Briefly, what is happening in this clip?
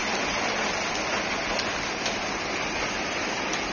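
Heavy rain pouring steadily onto pavement and surfaces, with scattered louder drop impacts.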